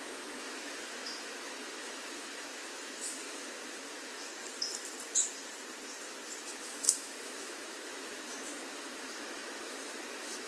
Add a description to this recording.
This soundscape archive is supported by Projeto Café Gato-Mourisco – an eco-activism project host by Associação Embaúba and sponsors by our coffee brand that’s goals offer free biodiversity audiovisual content.